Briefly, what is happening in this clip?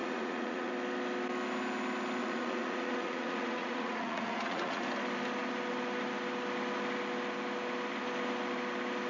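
Engine of a small digger running steadily, an even drone, while its hydraulic arm presses the bucket down to point-load a concrete slab.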